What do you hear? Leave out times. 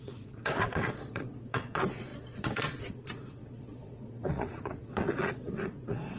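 A few sharp knocks and short scrapes as a speed square and clamps are handled against the couch's wooden frame.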